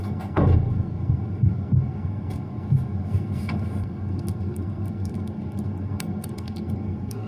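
A sharp knock about half a second in, three softer knocks over the next two seconds, then a run of light scattered clicks and ticks over a steady low hum.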